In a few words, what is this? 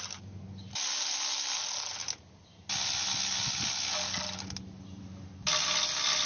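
ratchet wrench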